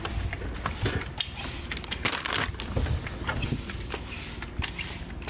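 Paper take-out bag crinkling and rustling in a hand while walking: irregular crackles over a low rumble.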